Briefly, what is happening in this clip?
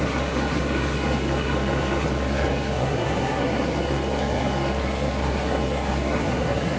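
Steady cabin drone of a turboprop aircraft in flight: a deep rumble with several steady hum tones from the propellers and engines over it.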